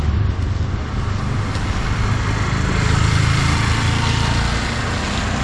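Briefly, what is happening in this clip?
Street traffic on a wet town road: auto-rickshaws and other vehicles running and passing, with a steady low rumble and tyre hiss.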